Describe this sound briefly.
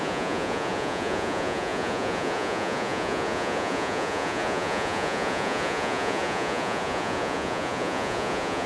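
Small wind-driven waves washing onto a sandy beach at the water's edge: a steady, gentle surf wash that swells softly and eases off several times, with no sharp breaking crashes.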